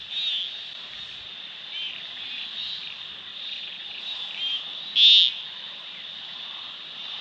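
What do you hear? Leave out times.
Frogs calling in a night chorus: short pulsed calls repeating over a steady high trill.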